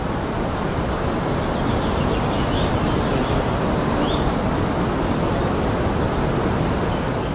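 Steady rushing of falling water, a waterfall sound, which fades out near the end.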